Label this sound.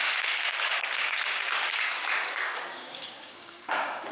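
applause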